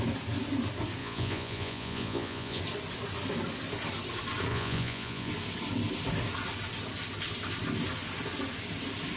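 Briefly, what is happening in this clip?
Freshwater shrimp sizzling as they dry-fry in a pan.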